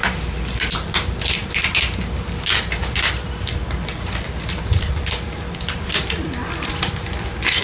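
Plastic candy-bar wrapper crinkling as it is handled, in a faint, irregular series of sharp crackles.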